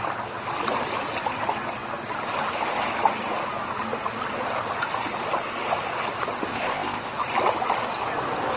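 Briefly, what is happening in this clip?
Small waves lapping on a sandy beach in calm shallow water, faint and steady.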